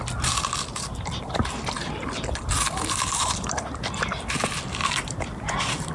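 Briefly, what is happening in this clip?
Wire fox terrier biting and chewing watermelon flesh from a hand-held slice.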